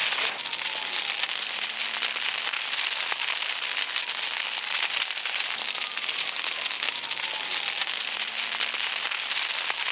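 Vegetation fire crackling and hissing, a dense, even crackle of many small pops.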